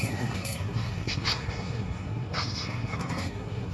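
Two short, high, falling squeaks from a small animal about half a second apart near the start, followed by light scuffing and rustling.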